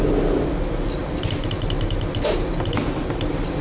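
Clicks from a computer mouse: a quick, even run of about seven clicks near the middle, then a few single clicks.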